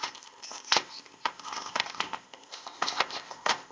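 A Hot Wheels 5-pack's packaging being opened by hand: irregular sharp clicks, snaps and crinkling of cardboard and plastic, coming thicker toward the end.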